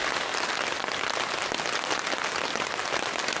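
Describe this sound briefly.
Steady rain with many close, sharp drop hits in a dense patter.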